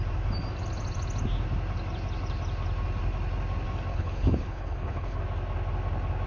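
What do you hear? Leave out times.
Vehicle engine idling steadily.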